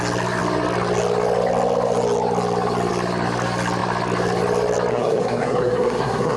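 A fishing boat's engine running with a steady low drone of several even tones, unchanging throughout.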